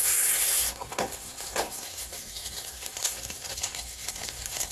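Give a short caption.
Filled tortillas sizzling on an electric contact grill.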